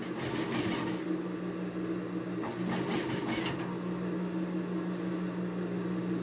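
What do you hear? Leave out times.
Sewing machine running at a steady speed with an even motor hum, stitching a fabric bias strip onto the piece.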